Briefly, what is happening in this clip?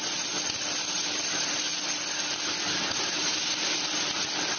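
Wire-fed welding arc from an automatic welding carriage laying a fillet weld along a steel box girder: a steady crackling sizzle with a steady low hum underneath.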